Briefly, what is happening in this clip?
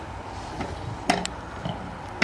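Show-jumping poles being handled: a few separate knocks and thumps as a pole is moved and set against the jump standards.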